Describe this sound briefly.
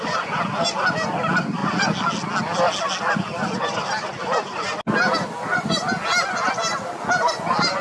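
A large flock of Canada geese honking, many calls overlapping without a break.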